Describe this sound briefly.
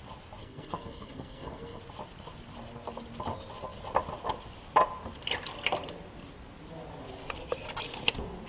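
Hand-working noises on an engine's oil filter: scattered clicks, knocks and short scrapes as a gloved hand grips and twists the filter cartridge loose.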